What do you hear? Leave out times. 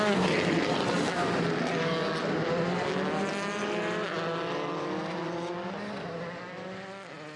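Citroen C3 rally car's turbocharged four-cylinder engine revving hard through a hairpin and accelerating away.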